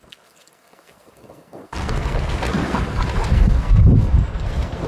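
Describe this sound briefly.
Small waves lapping against a rocky shoreline: soft, irregular splashes.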